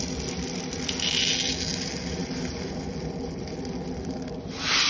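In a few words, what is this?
pouring granules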